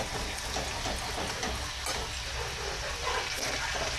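Spices frying in hot oil in a metal kadhai: red chilli powder and turmeric sizzling with cumin and garlic as a spoon stirs them, with short clicks and scrapes of the spoon on the pan.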